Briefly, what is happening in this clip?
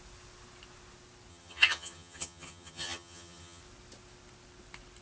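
Light plastic clicks and taps of makeup bottles and caps being handled.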